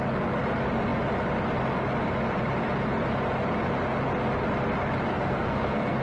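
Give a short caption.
Kubota M6-131 tractor's diesel engine running steadily under load while driving a Kuhn GMD 800 disc mower through hay.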